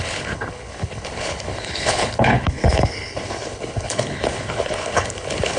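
Clear plastic bubble wrap crinkling and rustling as hands pull at it, with a louder burst of crackling and a sharp click between two and two and a half seconds in.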